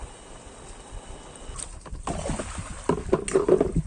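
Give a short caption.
Metal ladle stirring a wet cabbage curry in an iron karai, the pot simmering with a steady hiss.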